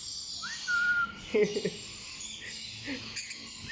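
Short whistled notes that slide up and then hold steady, with faint thin high chirps from small red-flanked lorikeets. There are a few brief low sounds in between.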